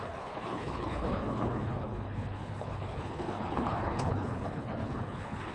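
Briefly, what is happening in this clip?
Road traffic on a concrete highway bridge: a steady low rumble that swells and fades as vehicles pass.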